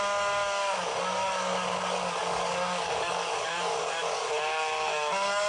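Small 12 V DC motor of a homemade mini table saw spinning its blade with a steady whine. About a second in, the pitch drops and roughens as the blade cuts through a thin PVC sheet. It climbs back to the free-running pitch near the end, when the cut is through.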